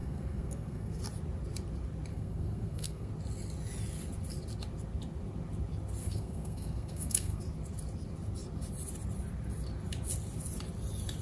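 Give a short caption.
Black vinyl electrical tape being pulled off its roll and wound around wires: faint rasping and crinkling.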